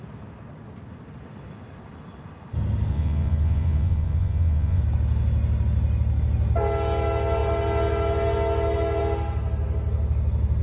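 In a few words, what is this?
crossing bell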